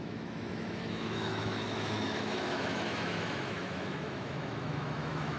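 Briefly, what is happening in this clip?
City street traffic, mostly small motorcycle engines running and passing by, the engine sound swelling and fading as they come and go.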